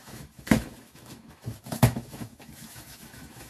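Cardboard shipping box being worked open by hand: three sharp knocks or cracks, at the start, just under a second in and about two seconds in, with softer cardboard rustling between them.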